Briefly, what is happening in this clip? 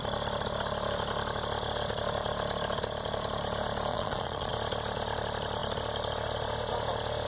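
Backpack paramotor engine idling steadily.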